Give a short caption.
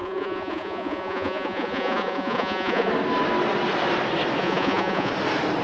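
Airbus A350-900 passing overhead, its two Rolls-Royce Trent XWB turbofans making a loud jet rush with faint whining tones that slide slightly down in pitch. The noise swells to a peak mid-pass and fades as the airliner banks away.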